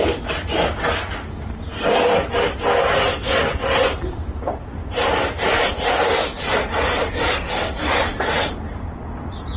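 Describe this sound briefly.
Metal jar lid and pencil being slid around the edge of a template on a sheet of 3 mm plywood: a scraping rub of pencil and lid on wood, in runs of short strokes with brief pauses between them.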